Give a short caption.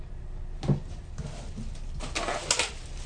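Close-up rustling and crinkling as things are handled on a wooden desk, with several light knocks of objects set down.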